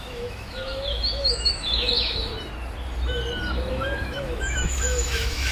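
Birds singing and calling in the trees: a run of short, repeated lower notes mixed with higher chirps, over a steady low rumble.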